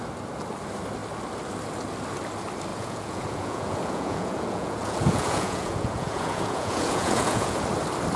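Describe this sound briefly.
Seawater lapping against a concrete harbour wall, with wind rumbling on the microphone; a few brief louder rumbles of wind come and go.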